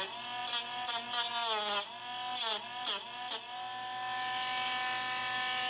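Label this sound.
rotary tool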